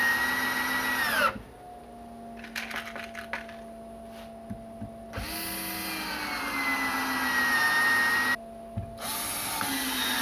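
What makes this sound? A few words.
drill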